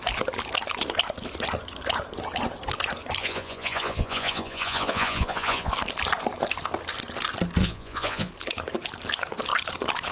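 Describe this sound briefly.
Golden retriever chewing and crunching broccoli florets and pieces of meat close to the microphone, a dense run of wet, crackly mouth sounds with a few dull thuds.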